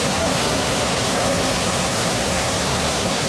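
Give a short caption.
Water pouring over a river weir and churning in the weir pool below: a loud, steady rush.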